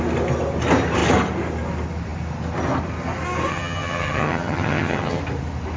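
Long-reach excavator's diesel engine running steadily under load as the arm works, with higher hydraulic whines coming and going. A brief loud rushing burst comes about a second in.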